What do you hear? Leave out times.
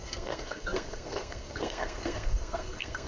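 A person chewing a mouthful of rice and fried chicken eaten by hand, close to the microphone.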